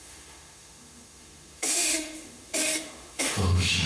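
A person coughing three times in quick succession, starting about two seconds in, close to the microphone.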